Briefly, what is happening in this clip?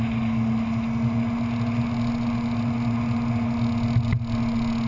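Engine of an open off-road vehicle running as it drives over sand.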